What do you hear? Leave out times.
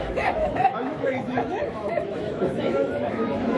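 Crowd chatter: many voices talking and calling over each other in a large hall.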